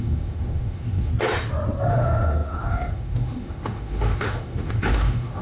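Light clicks and knocks of speaker wires being fitted into an amplifier's speaker terminals, the loudest a sharp click about a second in. A rooster crows faintly for about a second just after it.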